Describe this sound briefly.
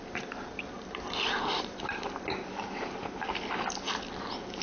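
A person slurping and chewing spicy Korean instant ramen (fire noodles) off chopsticks.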